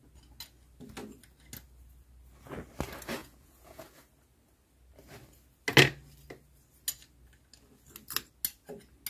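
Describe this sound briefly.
Scattered light clicks, taps and rattles of hands and metal parts being handled while working the old timing belt off a VW AUC/AUD engine's crankshaft sprocket.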